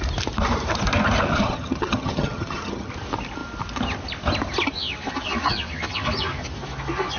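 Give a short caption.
A calf chewing a mouthful of apple close to the microphone: irregular wet crunching clicks.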